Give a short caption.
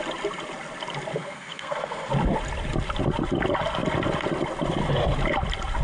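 Underwater sound picked up by a GoPro held under the surface: muffled swishing and gurgling of water moving around the camera.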